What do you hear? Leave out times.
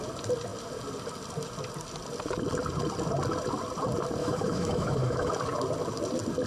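Underwater water noise heard through a camera housing.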